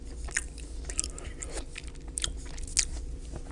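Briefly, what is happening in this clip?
Close-miked chewing of a tempura-battered fried sushi roll: crunchy bites with many small crackles of the fried batter throughout.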